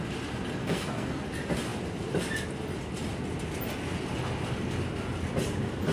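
Freight train of container and swap-body flat wagons passing close by: a steady rolling rumble, with the wheels clacking over rail joints at irregular intervals.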